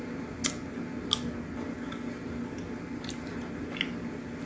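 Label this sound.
chewing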